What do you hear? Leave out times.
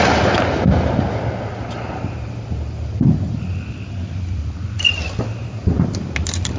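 Fireworks going off.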